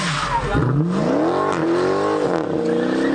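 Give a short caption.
Dodge Challenger spinning donuts.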